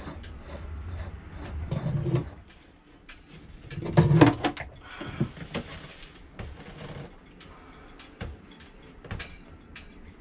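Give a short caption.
Scattered clicks and knocks of hand work on a bronze seacock, among them the clicks of a caulking gun being pumped to lay sealant.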